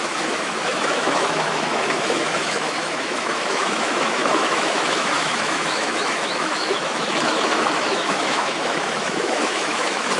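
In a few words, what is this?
water waves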